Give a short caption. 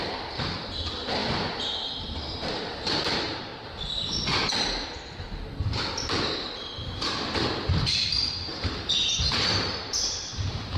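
Squash rally on a glass-backed court: the ball cracking off rackets and walls in quick succession, with short squeaks of shoes on the wooden floor.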